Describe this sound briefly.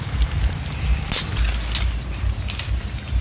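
Small birds chirping repeatedly in short high calls, with a few sharp cracks.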